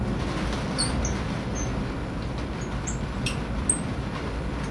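Small screwdriver working a screw on a stainless steel watch caseback: a few short, high-pitched squeaks of the tip on the screw, with light clicks in between.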